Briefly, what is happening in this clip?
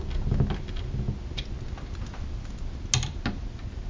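Hand screwdriver turning the partially threaded mounting screws of an Arctic i11 CPU cooler: scattered small metallic clicks and ticks at irregular intervals, a few of them sharper.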